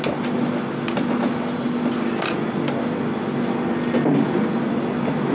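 Open-air ambience with faint voices and a steady low hum, broken by a few sharp knocks; the loudest knock comes about four seconds in.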